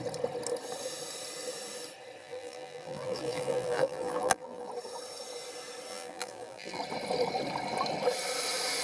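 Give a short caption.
Scuba regulator breathing underwater.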